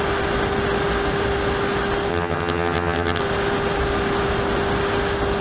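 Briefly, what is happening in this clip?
AXN ClouDs Fly FPV plane's electric motor and propeller, picked up by the camera on the airframe: a steady whine over a rush of wind.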